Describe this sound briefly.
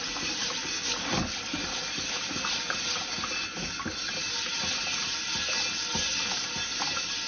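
Tap water running and splashing onto the underside of a cast iron skillet in a stainless steel sink, with the light scratching of a plastic-bristled brush scrubbing the iron.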